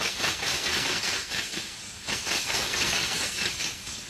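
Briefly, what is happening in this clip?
Empty coal cars of a freight train rolling past, their steel wheels clattering over the rail joints and diamond crossings.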